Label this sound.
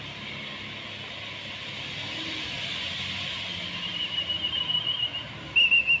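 whistle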